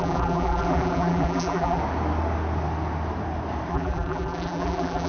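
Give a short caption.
Cars driving past on a city street.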